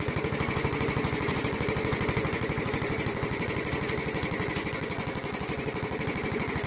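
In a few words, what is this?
lawn tractor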